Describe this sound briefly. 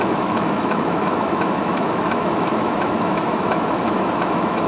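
Car cabin hum from the running engine, heard from inside the car.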